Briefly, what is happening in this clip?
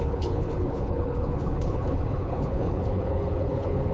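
Ikarus 415 city bus running: its DAF LT 160 diesel engine and ZF 4HP 500 four-speed automatic gearbox give a deep rumble under a whine whose pitch shifts up and down. Short bursts of hiss come in now and then.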